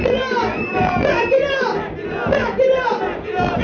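A woman rapping live into a handheld microphone through a club PA, with crowd noise underneath.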